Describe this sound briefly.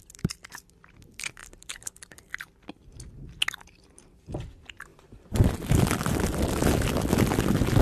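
Close-miked ASMR mouth sounds: scattered wet clicks, smacks and faint unintelligible whispering.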